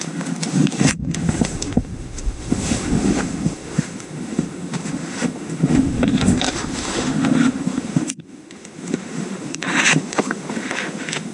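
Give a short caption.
Rustling, scraping and scattered clicks from an angler's body-worn camera and fishing gear being handled, with footsteps. The sound changes abruptly several times.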